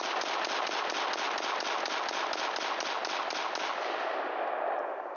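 Ruger Mini-14 semi-automatic rifle fired as fast as the trigger can be pulled, emptying a 20-round magazine: a rapid, even string of shots at about four or five a second that stops about three and a half seconds in. The echo of the shots fades away over the following two seconds.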